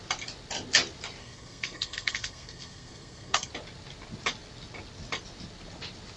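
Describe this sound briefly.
Computer keyboard keystrokes and mouse clicks, spaced out one at a time.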